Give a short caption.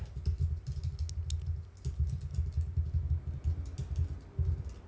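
Typing on a computer keyboard in uneven bursts with short pauses between them, each keystroke a click carrying a dull low thud.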